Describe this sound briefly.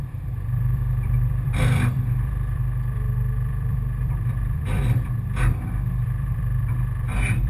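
Four-cylinder enduro race car's engine idling steadily, heard from inside the car as a low rumble, with a handful of short sharp knocks through the body.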